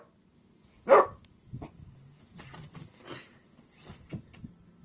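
A puppy barking twice, about a second apart, then a few quieter short noises.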